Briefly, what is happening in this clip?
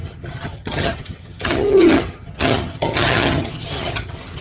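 Flexible foil dryer vent duct crinkling and rustling in the hands as it is stretched and measured, with scattered light knocks.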